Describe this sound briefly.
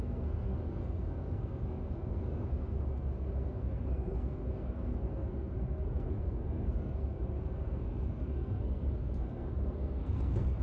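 Steady low rumble of road, tyre and wind noise inside a car cruising at freeway speed.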